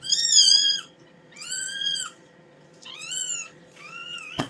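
A week-old newborn kitten mewing: four high, thin cries, each rising then falling in pitch, the first the loudest. A short knock near the end.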